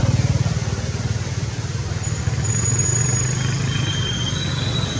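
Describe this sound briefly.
A motor vehicle engine runs steadily in the background as a low hum.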